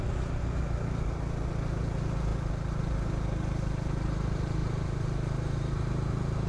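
Motorcycle engine running steadily while riding along at an even pace.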